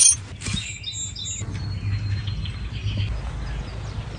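A quick cluster of sharp plastic-and-metal clicks as a tent pole's end is seated in the tent's corner grommet, then quiet outdoor background with faint bird chirps.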